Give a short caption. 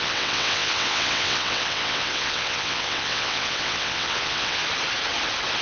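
Steady rush of choppy sea water: an even hiss that does not let up.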